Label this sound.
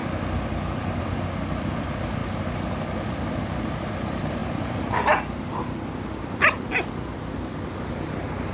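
puppy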